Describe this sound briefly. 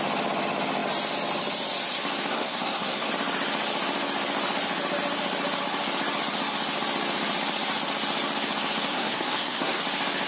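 Homemade diesel-driven circular saw bench running steadily while ripping a large timber beam lengthwise into boards.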